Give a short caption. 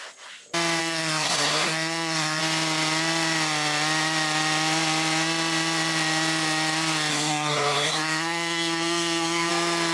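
Wood-Mizer hydraulic band sawmill running steadily.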